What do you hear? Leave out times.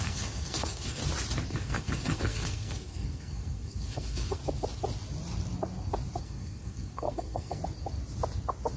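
Junglefowl clucking faintly in runs of short, quick notes.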